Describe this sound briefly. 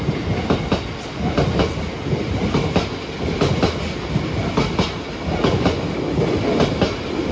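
Freight train wagons rolling past, their wheels clattering over the rail joints in a steady repeating rhythm over a low rumble.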